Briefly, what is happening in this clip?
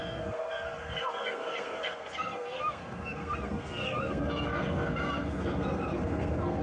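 A flock of birds calling, a dense run of short down-slurred calls, over the steady hum of ship engines in the harbour.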